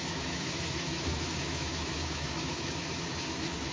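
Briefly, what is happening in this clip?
Batter-coated chicken kebab pieces sizzling steadily in hot oil on a flat iron tawa over a high flame.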